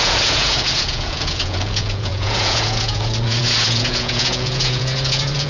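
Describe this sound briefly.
Rally car engine at full throttle, heard from inside the cabin, its pitch climbing and dropping sharply again and again as it shifts gears. Under it there is a loud hiss of tyres on gravel, with stones rattling against the car's underside.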